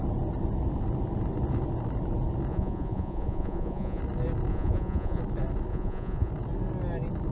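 Steady, muffled road rumble of a car driving along a highway, heard from inside the cabin: tyres and engine. Faint voice-like sounds come in over it in the second half.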